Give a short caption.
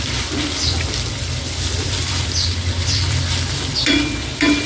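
Ground pork and julienned carrots sizzling in a nonstick wok while a wooden spatula stirs and scrapes through them, with irregular clicks against the pan.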